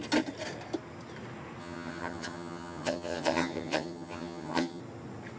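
Stainless steel cookware clanking as it is handled: a dozen or so sharp metal knocks in irregular clusters, a few ringing briefly.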